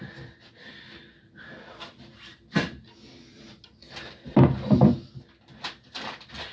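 Dull thumps and rustling as a person moves about on and around a bed with a large stuffed toy: one knock about two and a half seconds in, then a cluster of three louder thumps around five seconds, and a few softer knocks after that.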